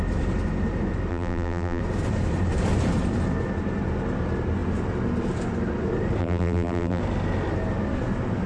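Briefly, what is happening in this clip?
2004 Orion VII CNG transit bus running, with its Detroit Diesel Series 50G natural-gas engine and ZF Ecomat automatic transmission: a steady low rumble under a drivetrain whine.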